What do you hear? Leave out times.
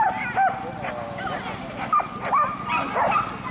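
A dog barking on and off, mixed with people's voices calling out, and a few sharp knocks.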